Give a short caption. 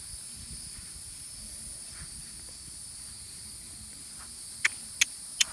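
Steady high chirring of an insect chorus.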